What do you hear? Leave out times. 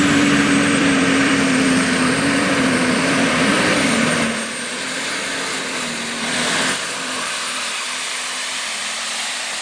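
A multi-engine modified pulling tractor running at full power under load, its engine note wavering up and down.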